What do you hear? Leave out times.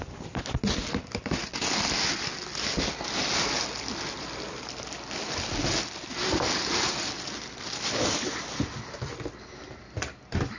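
Cardboard shipping box being opened and handled by hand: irregular knocks and scrapes of the box and its flaps, mixed with the crinkling of the plastic packaging inside.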